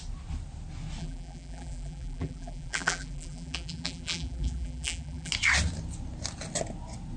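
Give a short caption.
A small plastic slime tub being handled and its lid pried off: scattered light plastic clicks and taps.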